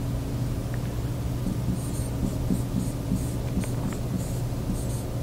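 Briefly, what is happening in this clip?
Marker pen writing on a board: a run of short, faint strokes as words are written out, over a steady low hum.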